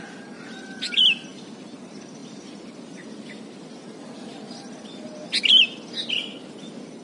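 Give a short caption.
Sooty-headed bulbul (kutilang) calling.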